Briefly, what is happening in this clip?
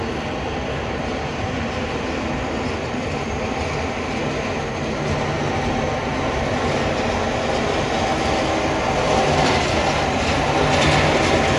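Sanitation trucks fitted with front snow plows approaching down the street.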